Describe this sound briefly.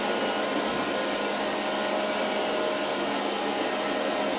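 Silvercrest SSWR A1 robot vacuum cleaner running on a hard tiled floor.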